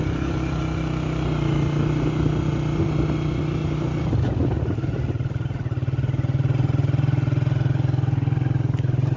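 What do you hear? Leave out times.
A vehicle's engine running steadily while driving, heard from on board.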